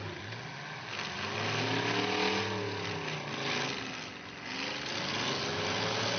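Several demolition derby cars' engines running and revving, their pitch rising and falling over and over as they manoeuvre.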